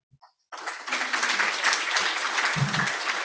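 Audience applauding, starting about half a second in, with a low thump about two and a half seconds in.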